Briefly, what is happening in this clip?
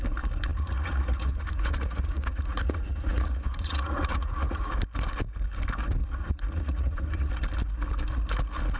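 Wind buffeting a bike-mounted camera's microphone during a fast mountain-bike descent on dirt singletrack, with constant rattling and knocking of the bike over rough ground and tyre noise on the dirt.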